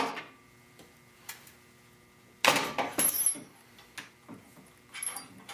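Metal clicks and clinks from a drill bit and slip joint pliers worked against a Hilti drill's keyed chuck, used in place of a lost chuck key to turn the chuck, with one louder metallic rattle about three seconds in.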